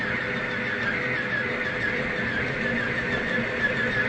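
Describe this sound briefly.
Starcrest stand mixer running steadily as it kneads dough, a constant motor whine whose pitch wavers slightly.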